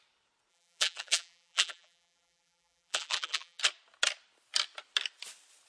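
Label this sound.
antlers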